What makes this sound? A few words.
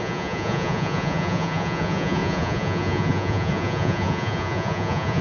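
wheel loader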